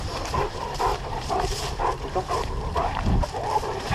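Police dog panting rapidly as it runs, picked up close by a camera strapped to its back, with rustling as it pushes through grass and undergrowth.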